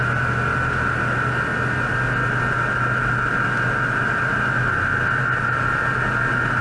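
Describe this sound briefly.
Ultrasonic probe setup running in a water bath, giving a steady high-pitched whine and a low electrical hum over a faint hiss. It holds the same level throughout without breaks.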